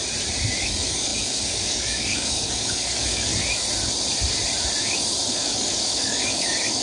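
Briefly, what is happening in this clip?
Late-summer insect chorus.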